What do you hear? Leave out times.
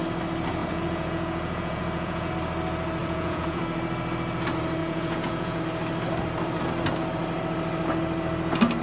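Bull V2 backhoe loader's diesel engine running steadily as the backhoe digs soil, with a whine that comes and goes over the engine hum.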